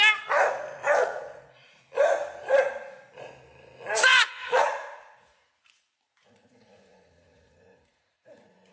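A dog barking loudly and repeatedly, a quick run of barks that stops about five seconds in, leaving only faint low sounds.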